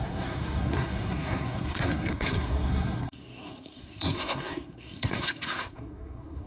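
BMX bike on pavement: a steady rolling noise with a couple of sharp knocks and rattles from the bike. About three and a half seconds in, the rolling noise drops away, leaving a quieter stretch with a few scattered clacks and knocks as the rider works the bike on concrete.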